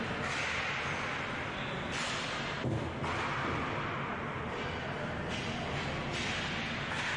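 Ball hockey rink noise: a steady hiss of play and movement with repeated swishes, one sharp thud about three seconds in, and a steady tone that comes in near the end.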